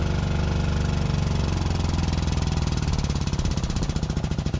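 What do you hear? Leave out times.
Hydraulic pump of a portable hose crimping press running under load, crimping a new fitting onto a hydraulic hose.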